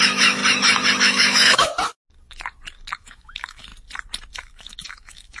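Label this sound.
lizard claws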